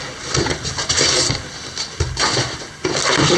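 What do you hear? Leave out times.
Cardboard box and packaging being handled and unpacked: scattered knocks and scrapes of cardboard.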